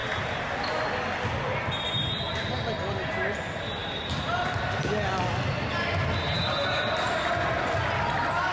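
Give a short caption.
Indoor volleyball match in a large echoing gym: players calling out and spectators chattering, with thuds of the ball being hit and short high sneaker squeaks on the court throughout.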